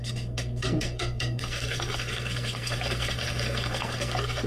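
Wire balloon whisk beating an egg mixture in a stainless steel bowl. A few separate clinks of the wires against the bowl come first, then, about one and a half seconds in, fast steady whisking with the wires ticking rapidly against the metal.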